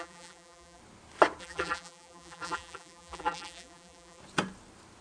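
Chef's knife cutting through stacked fish cake sheets on a bamboo cutting board: a handful of separate short knocks of the blade on the board, the loudest a little under one and a half seconds in.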